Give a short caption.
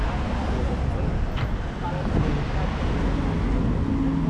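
City street ambience: steady road-traffic noise with passers-by talking.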